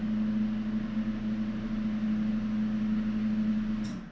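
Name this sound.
motor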